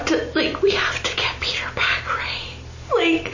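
A woman whispering in short, broken phrases that cannot be made out, her voice strained and tearful, with a faint steady low hum underneath.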